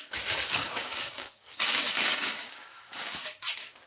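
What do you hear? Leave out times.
Small metal charms jingling and clinking as they are rummaged in a fabric pouch and tipped out onto a table, in several clattering bursts.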